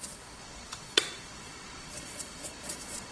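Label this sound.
paintbrush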